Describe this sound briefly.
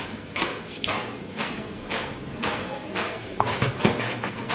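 Spoon scooping thick yogurt onto raw chicken in a steel bowl.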